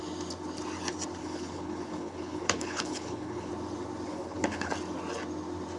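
Knife cutting through set agar-agar jelly in a plastic mould, with a few faint clicks and scrapes of the blade, over a steady low hum.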